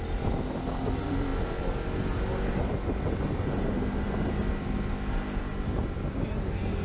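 Motorcycle engine running while riding, with wind noise on the microphone; the engine note shifts up and down a few times as the speed changes.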